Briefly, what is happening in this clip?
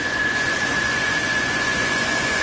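Rolls-Royce/Snecma Olympus 593 turbojet (the Concorde engine) running on a ground test stand.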